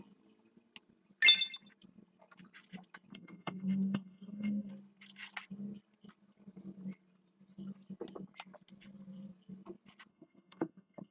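A metal knife clinks sharply against a ceramic plate or glass bowl with a short ring, about a second in, followed by faint scrapes and light taps as whipped cream is spread over the sides of the cake.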